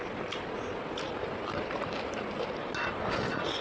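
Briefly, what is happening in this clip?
Eating sounds from a meal of rice and pork: a handful of light clicks and clinks against a plate.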